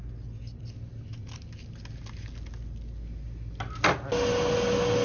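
Dental lab machine switching on: a sharp click about three and a half seconds in, then a steady whine with a loud rushing noise behind it. Before that there are faint handling clicks over a low hum.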